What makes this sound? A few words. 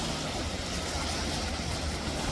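motorboat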